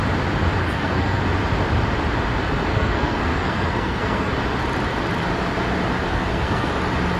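Steady outdoor background noise with no distinct events. A faint low hum, like a distant engine, joins about five seconds in.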